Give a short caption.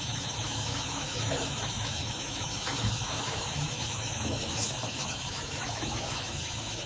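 Water pouring steadily from a bath mixer tap into a filling bathtub, with a few brief knocks.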